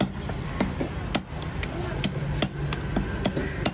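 Long knife striking a wooden cutting block in sharp knocks, about two a second, as a red pomfret is scaled and trimmed on it.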